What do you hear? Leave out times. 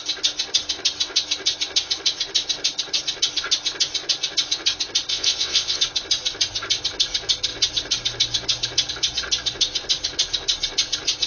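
Basset-Lowke Tangye model steam engine running on compressed air.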